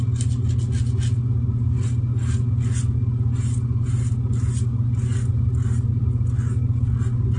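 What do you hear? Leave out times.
Rex Ambassador adjustable safety razor with a Gillette 7 O'Clock Black blade scraping through lathered stubble in many short, repeated strokes.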